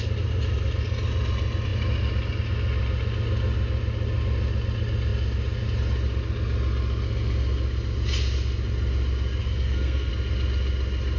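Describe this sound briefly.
CN diesel-electric freight locomotives running as a steady low drone as the train approaches slowly, with a few brief faint high ticks or squeaks.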